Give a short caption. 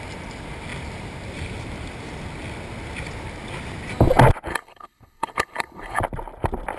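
Steady shoreline ambience of wind and small waves.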